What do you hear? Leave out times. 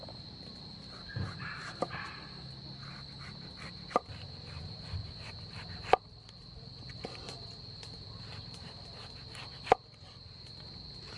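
Cleaver chopping through green tomatoes onto a wooden cutting board.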